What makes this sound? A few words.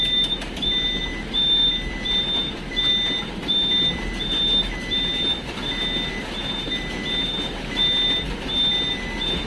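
reversing alarm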